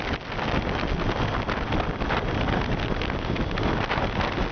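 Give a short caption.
Loud, steady wind rushing over the microphone of a Triumph Street Triple motorcycle riding at road speed, with the bike's engine and road noise buried underneath.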